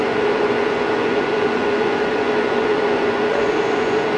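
Barrel scanner club light running: a steady mechanical hum with one constant mid-pitched tone.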